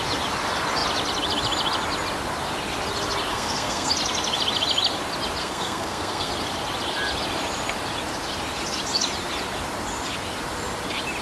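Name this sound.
songbird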